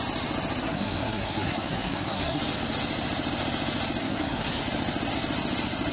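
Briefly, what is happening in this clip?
Engine-driven homemade circular sawmill running steadily, its large blade spinning as trembesi logs are fed through and sawn into rafters.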